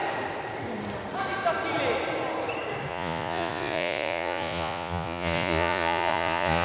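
Handball bouncing on a wooden sports-hall floor, with young players' voices calling and echoing in the large hall. Sharp, quickly rising and falling squeaks, typical of shoes on the court, start near the end.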